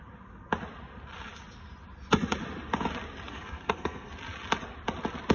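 Fireworks going off, about a dozen sharp bangs at irregular intervals. The bangs come closer together near the end, and the loudest falls about two seconds in.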